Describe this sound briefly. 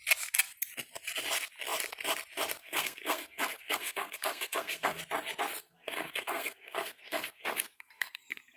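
Dry steel wool (Bombril) scrubbing a small metal contact from a washing machine's thermo-actuator in quick back-and-forth strokes, rubbing off rust that was making the contact fail.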